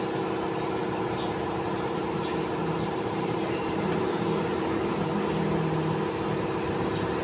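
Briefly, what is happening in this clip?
Steady hum of an engine running at a constant speed close by.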